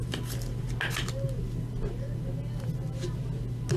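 A trading card and a clear plastic toploader handled together: light plastic clicks and taps, sharpest about a second in and just before the end, over a steady low electrical hum.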